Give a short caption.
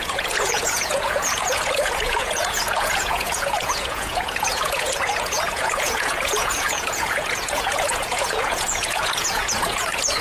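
A colony of many white-eyes (pleci) chattering together: a dense, unbroken mass of short, high chirps and trills from many birds at once.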